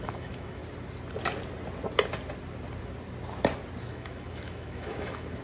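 Wooden spoon stirring chicken pieces in simmering broth in a large metal pot: liquid sloshing, with three sharp knocks of the spoon against the pot between about one and a half and four seconds in, over a steady low hum.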